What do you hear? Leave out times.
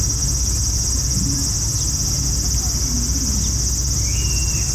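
Cicadas in the trees keep up a steady, high-pitched sizzling drone, with a steady low rumble underneath.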